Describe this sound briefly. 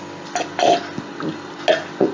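Someone drinking from a plastic water bottle.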